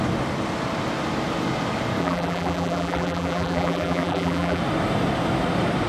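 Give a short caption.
Steady vehicle engine and traffic rumble with a faint steady hum.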